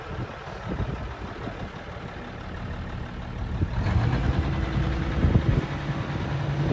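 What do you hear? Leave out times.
Diesel engine of a 1985 Mack R688ST grain truck running at idle, with wind buffeting the microphone.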